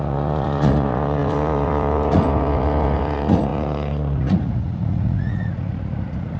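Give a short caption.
Isuzu Deca six-wheel dump truck's diesel engine running and revving while its hydraulic hoist tips the bed to dump soil.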